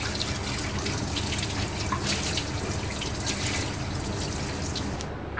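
Kitchen tap running into a stainless steel sink as dishes are rinsed under the stream, water splashing off a plate. The flow cuts off about four and a half seconds in, followed by a short knock.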